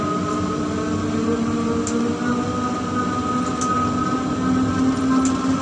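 Steady mechanical hum of a tower crane's drive machinery heard in the operator's cab, with a couple of held whining tones and a few faint ticks.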